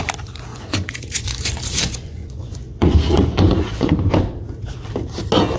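A metal trading-card tin being handled and opened: a series of irregular clicks and knocks with some crinkling, the loudest about three seconds in.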